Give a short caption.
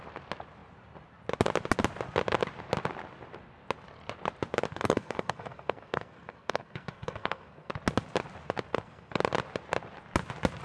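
A fireworks display.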